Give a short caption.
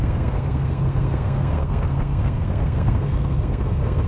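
Small motorbike engine running steadily under way, with road and wind noise.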